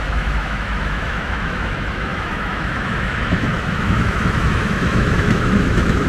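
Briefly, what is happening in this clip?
Street traffic noise beside a multi-lane road.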